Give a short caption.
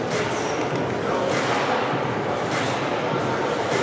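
Indistinct crowd chatter echoing in a large indoor ice arena, with scattered knocks and thumps.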